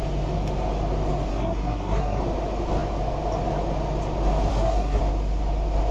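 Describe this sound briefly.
MTR Q-Train metro car running on the Kwun Tong Line, heard from inside the carriage.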